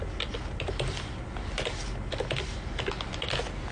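Typing on a computer keyboard: an irregular run of key clicks with short pauses between them.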